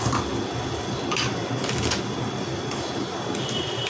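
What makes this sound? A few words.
kitchen noise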